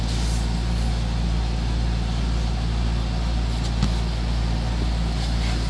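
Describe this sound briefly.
A steady low hum runs throughout, with a few faint rustles and taps as a leather-bound Bible's cover and textured endpapers are handled.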